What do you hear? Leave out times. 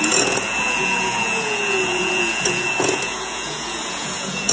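Electric hand mixer running steadily, a constant high motor whine as its beaters churn batter in a glass bowl, with a few short knocks.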